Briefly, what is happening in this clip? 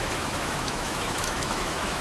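Steady rain, with many separate raindrops ticking sharply over an even patter.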